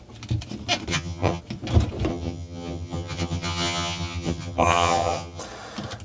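Garbage disposal being turned on its metal mounting ring: scattered clicks and knocks of the housing against the ring, with a short breathy rush about four and a half seconds in.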